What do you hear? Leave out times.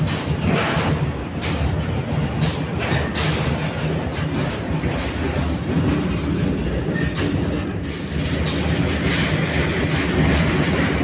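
Freight train of loaded steel-coil flat wagons rolling past on the adjacent track: a steady rumble of wagon wheels on rail, with repeated clicks and clatter over rail joints.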